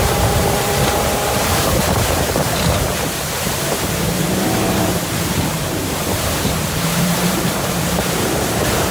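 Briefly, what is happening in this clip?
Yamaha 250 four-stroke V6 outboard running at speed, with rushing wake water and wind on the microphone.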